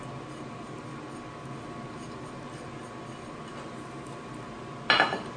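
Fingers lightly scraping powdered spices off a plate into a food processor bowl, a faint rubbing over a steady low hum, then a sudden loud clatter about four and a half seconds in.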